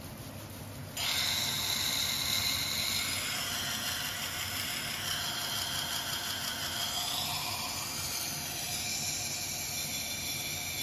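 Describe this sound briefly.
Steel blade pressed against a large water-fed carborundum grinding wheel on a Japanese kaiten wet grinder. It gives a high squealing grind in several long passes, with short breaks in which only the quieter low running of the wheel is heard.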